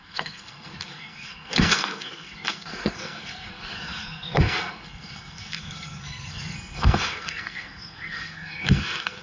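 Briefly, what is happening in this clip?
Heavy 6-pound Elwell Yankee-pattern axe chopping into a fallen log.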